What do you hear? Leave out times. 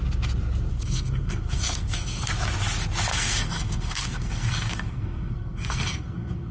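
Paper rustling and crinkling in short irregular bursts as the pages of a handmade paper journal are turned and cardstock tags are handled, over a low steady hum.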